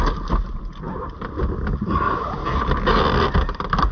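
Two people grappling inside a car's cabin: irregular thumps, knocks and rustling as bodies and clothing shift and press against the seats and door panels.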